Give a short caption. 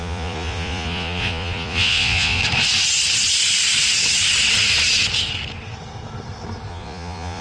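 Wind rushing past a wing-mounted camera on a hang glider in flight: a steady low rumble.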